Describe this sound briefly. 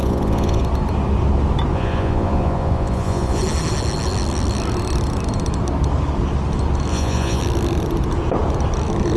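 Fishing reel cranked in short bursts of fine clicking while it is under load from a hooked hybrid striped bass. A steady low rumble runs underneath.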